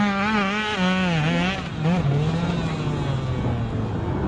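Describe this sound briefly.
Enduro motorcycle engines revving hard and unevenly under load on a steep dirt hill climb, the pitch wavering up and down with the throttle.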